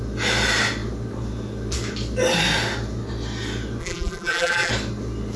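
A woman breathing hard from exertion during lunge-and-row dumbbell reps: three short, forceful breaths about two seconds apart.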